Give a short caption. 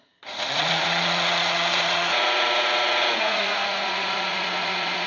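Electric food-processor spice grinder grinding whole spices (coriander, cumin, cardamom, cinnamon, dried red chillies). It is pulsed in four short bursts, each spinning up and down.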